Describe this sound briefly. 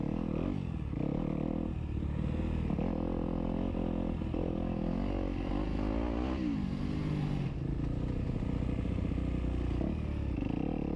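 Off-road vehicle engine running on a trail ride.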